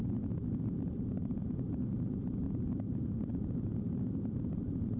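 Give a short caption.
Steady low rumble of engine and airflow noise inside a jet airliner's cabin on approach, heard at a window seat.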